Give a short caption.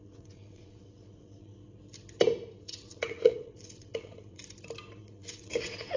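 Kitchen scissors snipping through fresh okra pods over a plastic cup.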